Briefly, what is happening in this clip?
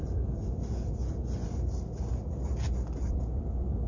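Paintbrush bristles scrubbing across dry, weathered wooden shingles in runs of quick scratchy strokes, over a steady low rumble.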